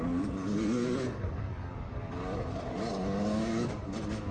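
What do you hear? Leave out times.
Dirt bike engine being ridden hard, revving up and dropping back again and again with the throttle and gear changes.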